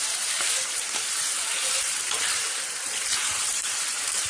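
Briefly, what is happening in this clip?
Onions, capsicum and green chillies in soy sauce and ketchup sizzling steadily in a frying pan as they are stir-fried.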